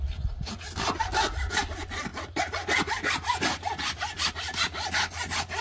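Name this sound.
meat saw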